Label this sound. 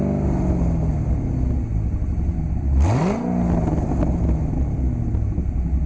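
car engine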